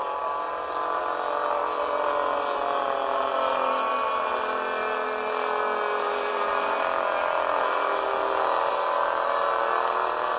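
Radio-controlled Staggerwing biplane in flight: a steady droning engine-and-propeller note whose pitch wavers gently up and down.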